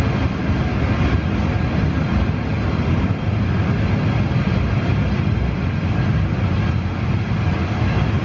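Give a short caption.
Matterhorn Gotthard Bahn train rolling along the track, heard from its open-air viewing car: a steady rumble of wheels and running gear.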